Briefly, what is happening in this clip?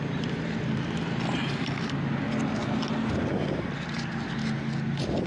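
A motor vehicle engine running steadily as a low hum, with a few faint clicks from gloved hands handling wires and plastic wire nuts in a metal junction box.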